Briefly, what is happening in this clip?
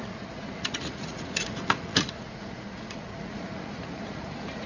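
Scattered clicks and knocks of hands handling the opened plastic body and wiring of a toy steam locomotive, over a steady low hum.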